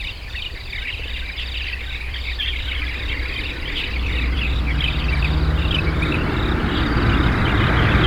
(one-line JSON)
{"title": "獅子鄉南迴公路, Shizi Township, Pingtung County - Beside the road", "date": "2018-03-28 05:42:00", "description": "Beside the road, Traffic sound, Bird call", "latitude": "22.21", "longitude": "120.73", "altitude": "67", "timezone": "Asia/Taipei"}